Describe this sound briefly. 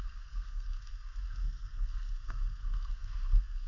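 Underwater sound picked up by a camera on a speargun.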